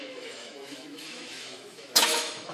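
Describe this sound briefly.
Sword-and-shield sparring.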